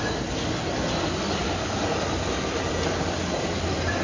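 THK wheeled transport robot driving across a tiled floor: a steady low rumble from its wheels and drive motors, over the room's background noise.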